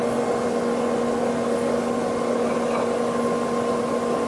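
Steady electrical hum over faint hiss: room tone with no other clear sound.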